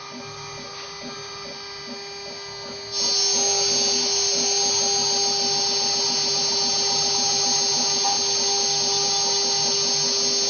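Spindle of a mini CNC router running with a steady whine as a small engraving bit mills letters into an aluminium plate. About three seconds in, the sound suddenly gets much louder and hissier and stays that way.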